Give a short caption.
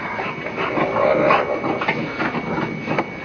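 A foxhound and a beagle scrambling about on a bed over a person, making excited dog noises amid rustling bedding.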